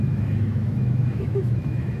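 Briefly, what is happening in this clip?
Street traffic: a motor vehicle engine running nearby, a steady low hum.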